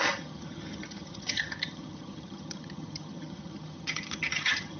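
A brown chicken egg (New Hampshire Red) being cracked by hand: one sharp crack as the shell is struck, then short bursts of crackling as the shell is broken open and the halves pulled apart, once a little over half a second in and again near the end.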